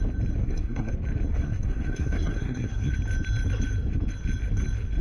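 Mountain bike riding over dirt singletrack: fast, continuous rattling and clicking from the bike on the rough trail, with a steady high buzz. Heavy wind rumble on the camera microphone.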